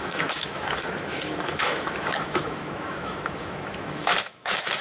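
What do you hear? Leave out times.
Airsoft electric rifle firing close by: one sharp shot.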